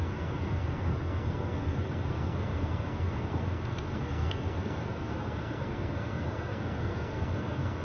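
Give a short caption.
Steady low rumble of a car's engine and tyres, heard from inside the cabin as the car drives along slowly.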